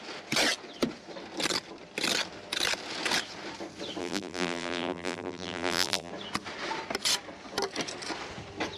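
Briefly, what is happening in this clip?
A steel brick trowel scraping, cutting and knocking sand-and-cement mortar on a spot board, with bricks being handled and tapped. It is a long run of sharp scrapes and knocks over a continuous noisy background.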